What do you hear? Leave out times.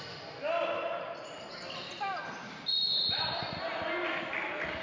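Live basketball game sounds in an echoing gym: the ball bouncing on the hardwood floor, footwork and players' voices.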